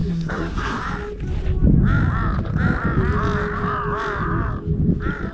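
A flock of crows cawing over and over, the calls starting about half a second in and overlapping. The crows are gathering and calling to each other over scraps of chicken and bread thrown to them.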